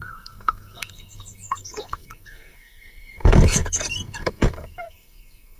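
Small birds chirping in short, high, gliding calls. About three and a half seconds in comes one loud thump, and a lighter knock follows just under five seconds in.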